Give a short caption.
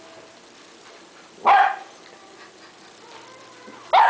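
West Highland White Terrier puppy barking in play.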